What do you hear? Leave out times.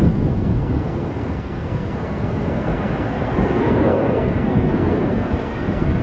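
Twin-engine Boeing 737-type jet climbing away on a go-around at high thrust: a steady jet engine roar with a thin whine.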